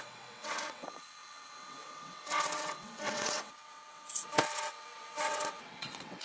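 Stick (arc) welder tack-welding a square steel tube frame: about seven short bursts of arc noise, each under half a second, with brief gaps between them.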